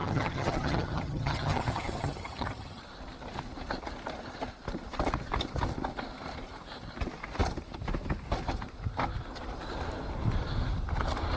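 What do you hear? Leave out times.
Mountain bike riding fast down a dirt downhill trail: steady rushing wind on the microphone and tyre noise, broken by many short clattering knocks from the bike over bumps.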